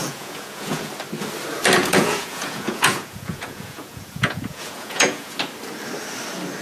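A handful of scattered sharp knocks and clicks, the loudest two close together a little over one and a half seconds in, with quieter ones following over the next few seconds.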